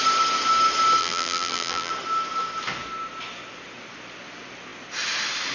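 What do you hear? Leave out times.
Cabin sound of a Sendai City Subway 1000N-series train.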